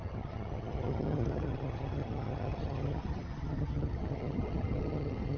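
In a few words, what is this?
diesel locomotive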